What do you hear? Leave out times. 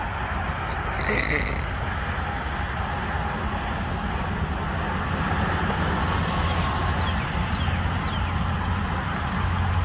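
Steady rumble of road traffic.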